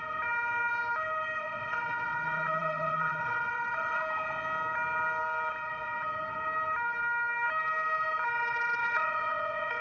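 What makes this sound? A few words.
police siren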